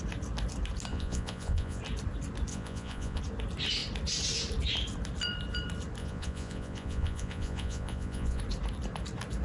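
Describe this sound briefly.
Cat licking frozen treat cubes in a ceramic dish: faint, quick wet clicks of the tongue with occasional soft taps.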